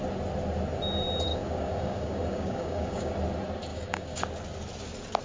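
Low steady rumble of an elevator car running, with one short high beep about half a second in. The rumble dies away over the last two seconds, with a few sharp clicks.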